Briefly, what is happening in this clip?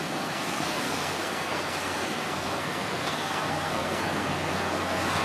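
Choppy river water lapping and splashing with wind on the microphone.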